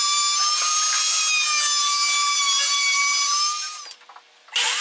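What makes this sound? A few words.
router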